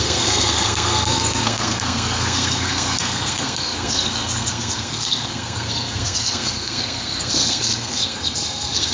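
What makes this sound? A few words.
selfie stick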